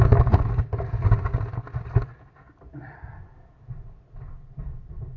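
Loud scraping and rustling of a hand fumbling against the camera and the metal of a wood stove firebox for about two seconds, then a few scattered light knocks.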